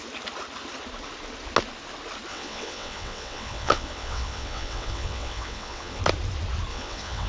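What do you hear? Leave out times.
A cleaver chopping a raw chicken neck into pieces on a round wooden chopping board.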